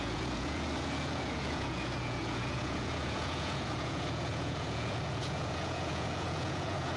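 Shantui wheel loader's diesel engine running at a steady, loud low pitch as the loader creeps forward over the dirt.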